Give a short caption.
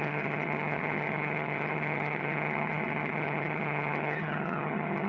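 Triumph Street Triple's three-cylinder engine running on the move, with steady road and wind noise.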